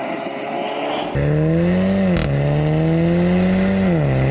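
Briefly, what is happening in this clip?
Mercedes-Benz A250's turbocharged 2.0-litre four-cylinder, breathing through a Fi valved cat-back exhaust, accelerating hard through the gears on several passes. Each time the engine note climbs, drops sharply at an upshift and climbs again, and the sound changes abruptly between runs.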